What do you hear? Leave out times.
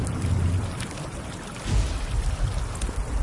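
Heavy rain falling steadily, with several rolls of deep thunder rumbling underneath that set in abruptly and fade.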